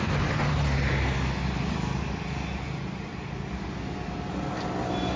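A motor vehicle passing on the road, loudest about half a second in and then fading, over steady traffic noise.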